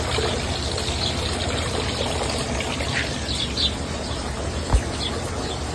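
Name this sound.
fountain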